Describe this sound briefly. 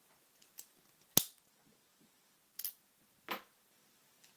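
Tri Circle 263 brass five-pin padlock worked with its key.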